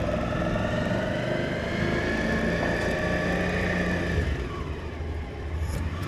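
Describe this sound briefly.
Suzuki V-Strom motorcycle engine pulling away and accelerating, its note rising steadily.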